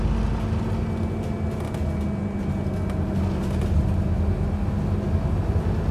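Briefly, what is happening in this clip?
Scania OmniCity bus's diesel engine heard from inside the saloon while the bus is under way. The engine note rises and dips several times as it pulls and eases off.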